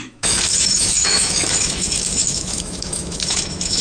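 Metal handcuffs and chains clinking as a person's wrists are cuffed, in scattered light clinks over a faint steady background noise.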